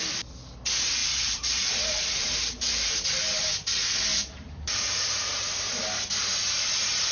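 Air-fed automotive spray gun hissing steadily while spraying epoxy primer onto a car body panel, cutting out twice for about half a second as the trigger is let go.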